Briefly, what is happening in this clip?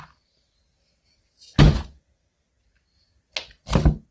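Hands squeezing, kneading and stretching a clear slime mixed with bronze eyeshadow.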